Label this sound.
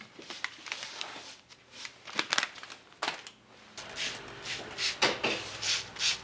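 paper rubbing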